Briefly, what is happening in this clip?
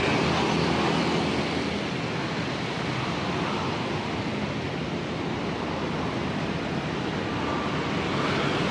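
Road traffic on a busy city street: a steady hum of engines and tyre noise.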